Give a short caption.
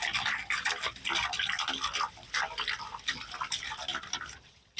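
Bleach pouring from a tipped plastic jug into an open well casing, splashing and gurgling.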